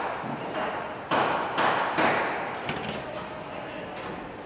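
Car body assembly-line noise: several sudden knocks or bursts in the first half, each trailing off in the hall's echo, then quieter, with a few faint sharp clicks near the end.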